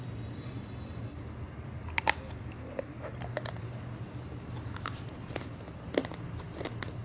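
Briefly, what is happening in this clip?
Biting and chewing pieces of baked multani mitti (Fuller's earth clay).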